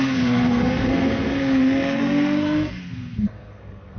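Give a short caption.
Rally car engines at full throttle, several cars in turn, revving up and dropping back through gear changes as they come past and go away.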